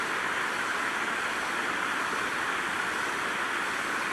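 Water spilling over a low weir into a river pool: a steady, even rush.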